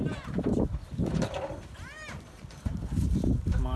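A few short, high-pitched animal calls that rise and fall in pitch, the clearest about two seconds in, over rumbling gusts of wind on the microphone.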